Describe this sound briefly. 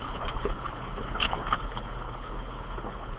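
Jeep engine running steadily at low revs as it crawls down a rocky, rutted off-road trail, with scattered knocks and rattles.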